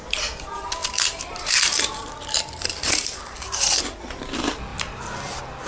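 Close-miked eating sounds: a person biting into and chewing fried potato, with several short wet clicks and crunches, the loudest about one and a half seconds in.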